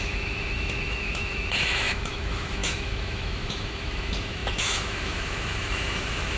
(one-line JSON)
{"title": "Usine Prayon, Amay, steam lines - Usine Prayon S.A., Amay, steam lines", "date": "2008-11-13 01:28:00", "description": "Large chemical factory. Moisture traps in steam lines spitting out the collected water. Binaural. Zoom H2 with OKM ear mics.", "latitude": "50.57", "longitude": "5.39", "altitude": "71", "timezone": "Europe/Berlin"}